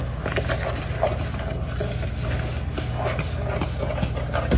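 A fork stirring a dry shredded-coconut mixture in a mixing bowl: irregular light scraping and tapping, over a low steady hum.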